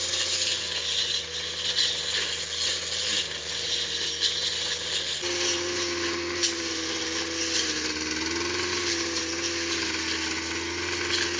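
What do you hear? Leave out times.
Gasoline brush cutter running at steady high speed while cutting weeds and grass, with a dense crackle of sharp ticks from the cutting head striking vegetation.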